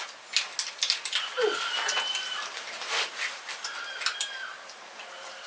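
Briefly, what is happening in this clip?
Birds chirping in short, high calls over a scatter of sharp clicks and taps.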